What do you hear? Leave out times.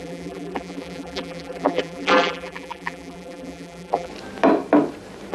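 Irregular sharp knocks and thumps of footsteps and a wooden door.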